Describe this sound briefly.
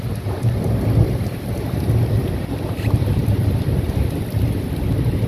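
Heavy rain in strong gusting wind, the gusts buffeting the microphone as a low, uneven rumble.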